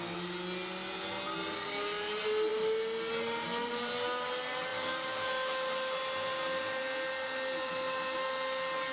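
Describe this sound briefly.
CNC router spindle motor spinning up.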